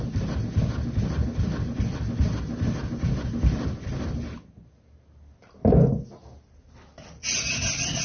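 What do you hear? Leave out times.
Kitchen knife blade being ground on a sharpening stone in quick back-and-forth scraping strokes.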